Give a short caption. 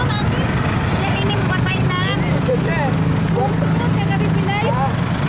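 Indistinct chatter of several people, with a steady low rumble of street traffic underneath.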